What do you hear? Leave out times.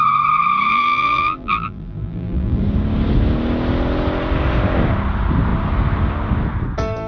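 Mercedes-Benz SL500's 4.7-litre V8 being driven past and accelerating.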